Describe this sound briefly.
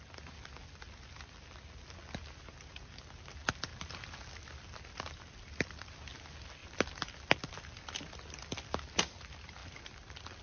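Steady rain falling on the woods and a small wood campfire crackling.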